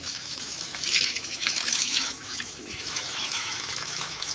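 A thin stream of running water splashing steadily onto a wet stone slab and a plastic sheet, with a couple of brief louder splashy hisses about a second in.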